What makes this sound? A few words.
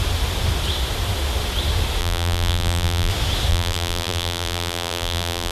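bird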